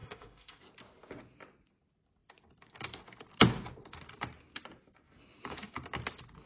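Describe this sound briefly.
Plastic keys of an Asus computer keyboard clattering and clicking as a caique parrot bites and pulls at the keycaps and a hand presses keys. Irregular runs of taps and clicks, with several louder knocks.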